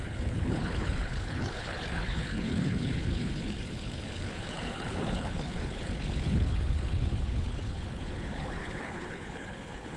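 Wind rushing over the microphone of a camera on a moving bicycle, a noisy rumble with no clear tone that swells and eases, loudest about six and a half seconds in and dropping off toward the end.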